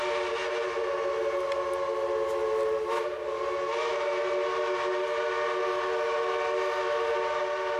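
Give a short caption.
Steam locomotive's chime whistle blowing a long, loud blast of several notes sounding together, wavering briefly a few times.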